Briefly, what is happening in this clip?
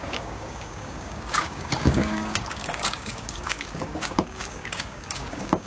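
Frogs croaking around a pond at night: a busy run of scattered clicks and croaks over a steady low rumble.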